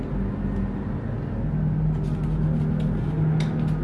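A low, steady mechanical hum in the background, its pitch dropping a little about one and a half seconds in, with a few faint clicks of a pencil and tape measure handled on pattern paper.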